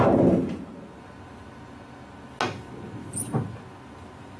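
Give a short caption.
Pool balls struck with a cue and clacking together, knocking against the cushions and into the pockets, in three bursts of sharp clicks and knocks with a couple of single clicks between them.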